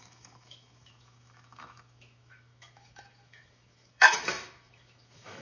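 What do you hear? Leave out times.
Hot water poured from a small saucepan into a glass French press over coffee grounds.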